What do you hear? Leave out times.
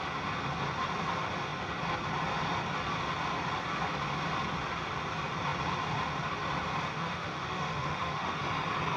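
Handheld gas-can brazing torch burning with a steady hiss while it heats a refrigerator capillary tube joint for brazing.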